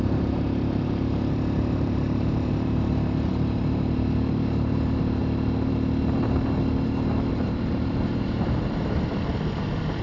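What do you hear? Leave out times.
Vehicle engine running under way, heard from on board over wind and road noise.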